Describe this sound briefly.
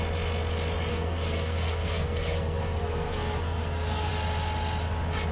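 Bobcat S250 skid-steer loader's diesel engine running steadily as the machine pushes snow, a low drone heard from inside the cab.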